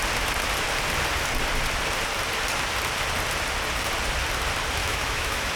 Berlin Bürknerstr., backyard window - it begins to rain
its raining finally
17 July 2010, 02:00